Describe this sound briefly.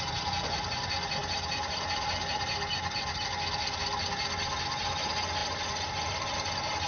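Meccano gear mechanism running: brass gear trains, a contrate gear and rack segments turning a winch, making a steady rapid clatter of meshing teeth with a steady tone underneath.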